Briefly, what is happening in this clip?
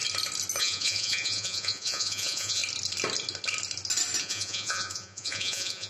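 Cooking oil heating in an aluminium pressure cooker, sizzling with a steady, fine crackle.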